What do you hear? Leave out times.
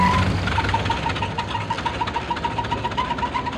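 A car engine running and revving up.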